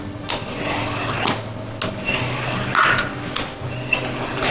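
Potato peeler shaving thin strips of skin off a cucuzza squash. Each stroke ends in a sharp tap of the peeler on the plastic cutting board, about seven strokes, some with a brief scrape.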